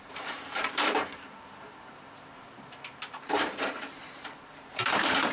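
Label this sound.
knocks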